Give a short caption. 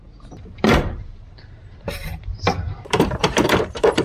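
Metal clinks from bolts and hand tools being handled.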